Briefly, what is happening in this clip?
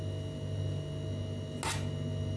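Steady low hum with three short, sharp clicks.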